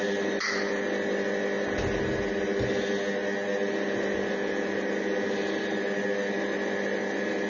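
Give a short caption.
Cecotec Mambo 8590 kitchen robot running a cooking cycle: a steady motor and fan hum with a few fixed tones.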